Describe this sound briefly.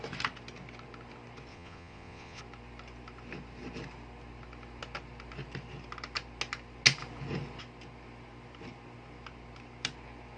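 Scattered small clicks and clacks of the plastic and metal parts of a spring-powered airsoft M1911 pistol being handled and fitted together.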